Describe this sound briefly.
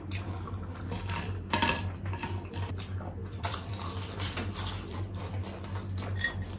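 Spoons and forks clinking and scraping against bowls and a plate in many short, irregular clicks, with chewing in between.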